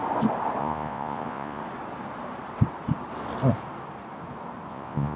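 A passing vehicle's noise fades out. About three seconds in come a few dull knocks as the rear wiper arm is worked loose from its splined shaft, along with a brief high chirping.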